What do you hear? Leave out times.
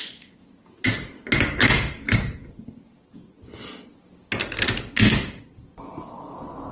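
Ford Model T differential gears and case parts being fitted together by hand: a string of metal clicks and clunks as the parts are set into the differential case.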